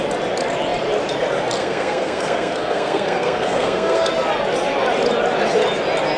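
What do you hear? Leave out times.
Steady crowd chatter in a large hall. Over it, flurries of sharp metallic clicks come from a balisong (butterfly knife) being flipped close by, as its handles and latch knock together.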